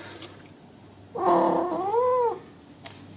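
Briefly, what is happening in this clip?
Female domestic cat in heat yowling.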